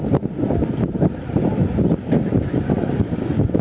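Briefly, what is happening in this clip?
Wind buffeting a camcorder's built-in microphone on an open ship deck: a steady, loud rumble that flutters and gusts without a break.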